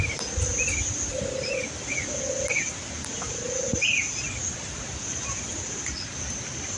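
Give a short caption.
Insects buzzing steadily at a high pitch while birds chirp short notes over and over, with a low repeated note beneath them.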